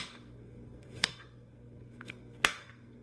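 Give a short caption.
Kitchen knife chopping zucchini on a plastic cutting board: about ten sharp knocks of the blade striking the board at uneven intervals.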